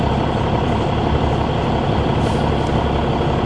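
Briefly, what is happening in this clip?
Caterpillar C9 ACERT diesel engine of a Neoplan AN459 articulated bus, heard from the rear seats inside the bus, running at a steady level.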